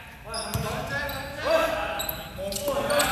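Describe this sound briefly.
Indoor basketball game on a hardwood court: a basketball bouncing and players' voices calling out, echoing in a large hall.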